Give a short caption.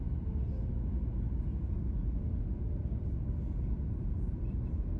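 Cabin noise of a Boeing 737-8 in flight on approach.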